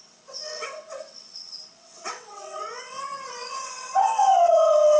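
Siberian husky howling: a loud, long howl begins about four seconds in, dips a little in pitch and then holds steady.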